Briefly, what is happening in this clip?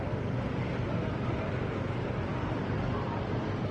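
Busy city street ambience: a steady wash of traffic noise with indistinct voices of passers-by.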